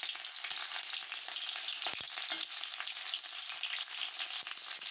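Sliced onions sizzling steadily in hot oil in a kadhai, frying for a kadhi's tempering, while a steel spoon stirs them with small scraping clicks against the pan. There is one short knock about two seconds in.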